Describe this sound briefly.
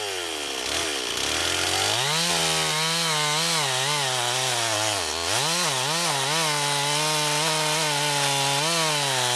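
Freshly rebuilt Stihl 026 two-stroke chainsaw running at high revs and cutting through a log, on its first test in wood after a cylinder, piston and carburetor rebuild.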